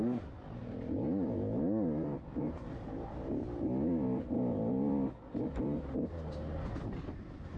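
KTM 85's two-stroke dirt bike engine revving up and down under a constantly opening and closing throttle while ridden, its pitch rising and falling about once a second, with a brief drop in power a little before five and a half seconds in.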